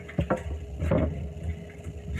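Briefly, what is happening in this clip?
Potato being peeled with a hand vegetable peeler at the sink: rasping scrapes and handling noise, with a few sharp knocks.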